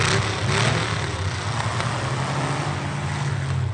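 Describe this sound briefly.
Demolition-derby truck engines running and revving hard, rising and falling, with a few sharp bangs of metal hitting metal.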